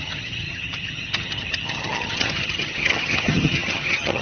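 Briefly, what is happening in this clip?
Steady chorus of calling insects and frogs, a continuous high trilling.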